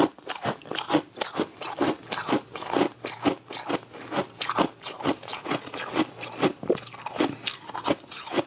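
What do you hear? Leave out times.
A person chewing crisp, crunchy food close to the microphone.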